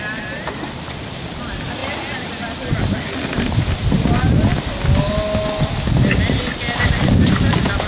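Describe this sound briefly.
Hoofbeats of a ridden horse moving over an arena's sand footing, with a person's voice at times.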